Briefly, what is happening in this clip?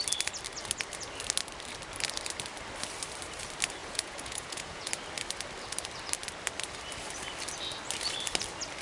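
Small fire of dry twigs and tinder crackling, with many sharp irregular snaps and pops.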